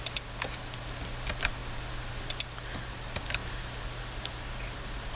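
Irregular clicks from a computer keyboard and mouse as cells are selected and copied with keyboard shortcuts, over a steady low hum.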